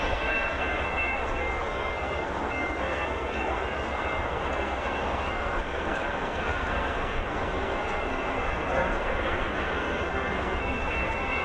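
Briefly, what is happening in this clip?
VIA Rail passenger train of LRC coaches pulling away from the station.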